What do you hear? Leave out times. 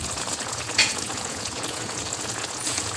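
Tomato sauce with milkfish pieces simmering in a pan: a steady bubbling sizzle, with a couple of small sharp pops.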